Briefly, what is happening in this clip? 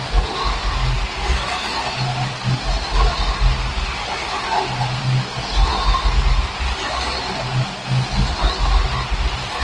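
Lego City 60337 express passenger train running at full speed around a plastic track on a wooden tabletop: a steady whirring rattle over a low rumble carried by the table.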